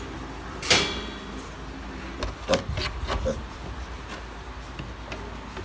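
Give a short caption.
A pen of roughly 20-day-old piglets grunting, with scattered knocks and rubbing as they jostle at the bars.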